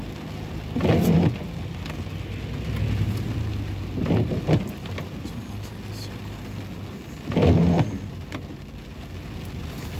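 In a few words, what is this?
windshield wipers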